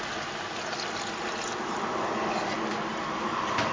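Chicken adobo sauce boiling in a pot, a steady bubbling hiss. A wooden spatula knocks into the pot near the end as stirring begins.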